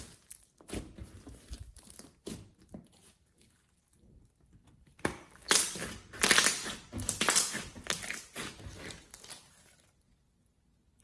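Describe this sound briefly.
Hands kneading, folding and squeezing a thick, glossy slime, giving runs of wet crackling and popping. The runs are broken by a few short pauses.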